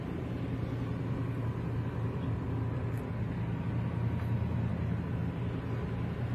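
Steady low rumble of a Nissan sedan's engine and tyres on the road, heard from inside the cabin while driving at a constant speed, with a faint steady high hum behind it.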